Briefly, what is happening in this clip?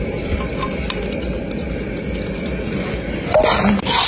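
Dry mung beans being stirred by hand in a metal cooking pot, rattling and scraping against the sides.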